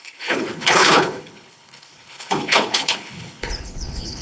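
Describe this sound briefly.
Aluminium canoe hull knocking and scraping hollowly as a man steps in and shoves off from the bank.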